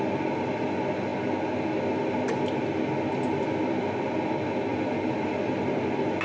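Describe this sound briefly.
A steady low droning noise, like a running fan.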